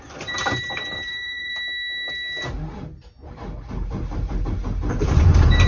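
School bus warning buzzer beeps steadily for about two seconds at key-on, then the engine is started on a second try: a low rumble builds from about halfway through and settles into a loud, steady run, with the buzzer sounding again near the end.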